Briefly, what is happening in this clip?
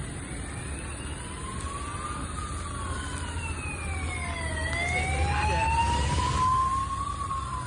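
Police escort sirens wailing in slow rising and falling sweeps, more than one sounding at once.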